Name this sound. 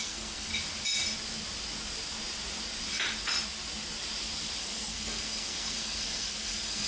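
frying food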